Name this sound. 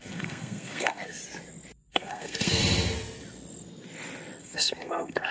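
bow shot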